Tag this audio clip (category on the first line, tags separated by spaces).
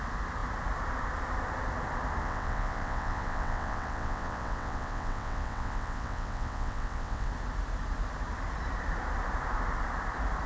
Soundscapes > Nature
meadow soundscape natural-soundscape phenological-recording alice-holt-forest raspberry-pi nature field-recording